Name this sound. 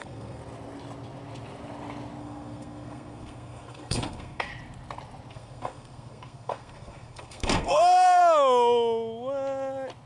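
BMX bike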